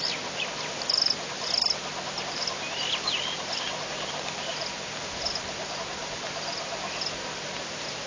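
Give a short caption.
Outdoor bush ambience: scattered short high chirps and ticks over a steady hiss.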